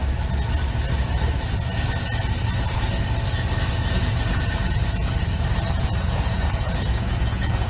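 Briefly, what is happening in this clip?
Chevy Nova's engine running steadily at idle while the car rolls slowly out of the garage, a loud low rumble, distorted by the camera's microphone.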